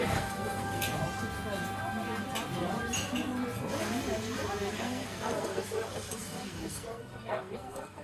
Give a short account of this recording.
Recording made during a walk from the trainstation to the beach of Oostduinkerke. recorded, edited and mixed by Eline Durt and Jelle Van Nuffel